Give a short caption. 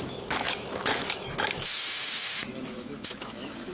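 Steady low road rumble inside a moving car.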